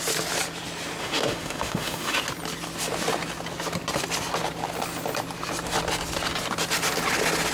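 A cardboard phone box being opened by hand: card rustling, sliding and scraping as the sleeve comes off and the flaps open, with scattered small taps and one sharp tap about one and a half seconds in.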